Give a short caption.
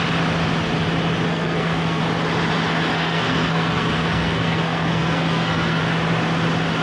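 Steady construction-site machinery noise with a constant low hum.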